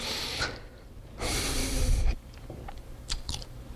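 A man breathing in and out twice close to a headset microphone, each breath a soft hiss lasting under a second, then a few small mouth clicks near the end.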